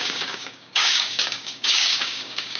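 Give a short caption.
A freshly sharpened knife slicing strips from a sheet of printer paper in several long hissing strokes, with the paper rustling between cuts: a paper-slicing test of the newly sharpened edge.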